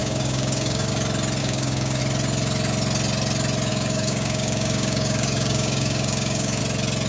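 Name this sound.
boat engine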